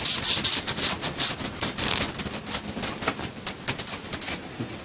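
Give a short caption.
Ring-necked parakeet biting and crunching a piece of food held out to it.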